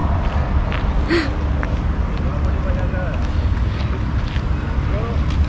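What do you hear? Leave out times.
Outdoor ambience dominated by a low, uneven wind rumble on the microphone, with a few faint, short voice-like calls in the distance.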